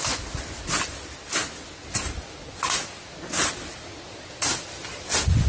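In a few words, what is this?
machete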